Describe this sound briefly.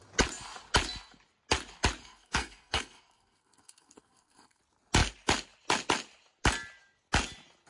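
Tanfoglio pistol fired rapidly in quick pairs and short strings of shots, dozens in all.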